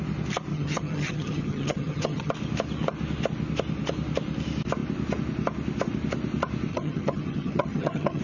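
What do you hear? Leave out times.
A meat cleaver chopping Chinese cabbage on a wooden chopping board.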